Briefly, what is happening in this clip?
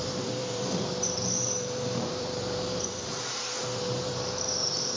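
Milwaukee M18 cordless backpack vacuum running on high, driving a Dyson soft-roller cleaner head, with a steady whine throughout. The rush of air swells and fades as the head is swept back and forth over a hard table top.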